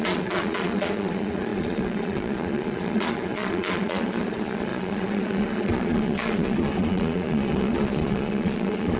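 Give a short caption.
Electric dough sheeter running with a steady hum.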